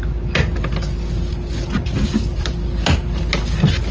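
Retaining clips on a Hyundai Sonata's engine air filter housing being unfastened by gloved hands: a few sharp clicks, the two loudest about half a second and three seconds in.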